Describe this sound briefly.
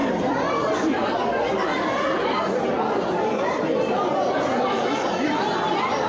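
Many people in a crowded church talking over one another at once, a steady loud din of overlapping voices in a commotion, with the echo of a large hall.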